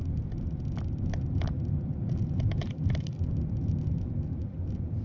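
Road and engine rumble of a moving car heard from inside the cabin, a steady low drone, with a few brief light clicks scattered through it.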